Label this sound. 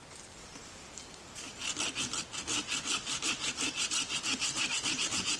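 hand saw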